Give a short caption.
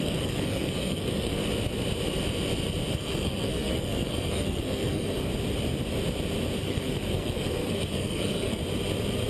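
Triumph Tiger 1050's three-cylinder engine running steadily under way.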